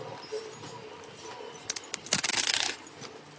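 Paper handled in the hands: a few light clicks about two seconds in, then a short, loud crackling rustle lasting under a second.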